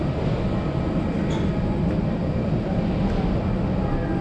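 Steady low mechanical rumble and hum of machinery in an airport jet bridge, with a few faint steady tones above it.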